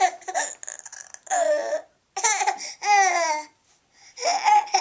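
Laughter in about six short bursts, with high squeals among them.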